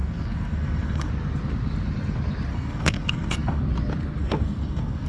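An engine running steadily at a low pitch, with a few sharp clicks and knocks about two and a half to four seconds in.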